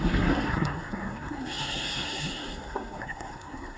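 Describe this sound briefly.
Scuba regulator breathing underwater: about four breath cycles, each a burst of exhaled bubbles gurgling past the mouthpiece and a short hiss of air on the inhale.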